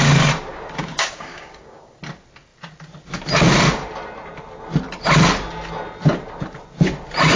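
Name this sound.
reciprocating saw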